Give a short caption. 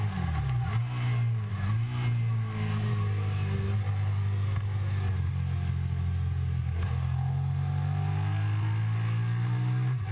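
Suzuki SV650's V-twin engine heard onboard, with wind rushing over the microphone.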